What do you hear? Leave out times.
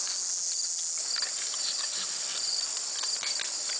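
A dense, steady, high-pitched insect chorus with a fast pulsing trill.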